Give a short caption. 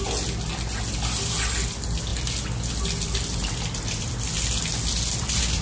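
Water running from a garden hose as a dog is hosed down and washed, a steady hiss of spray on wet fur.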